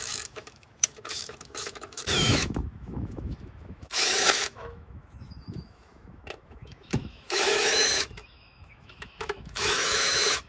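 Cordless power driver running out throttle-body bolts in four short bursts of under a second each, its motor whine rising in pitch within each run. Small clicks and clinks of the tool and bolts come between the bursts.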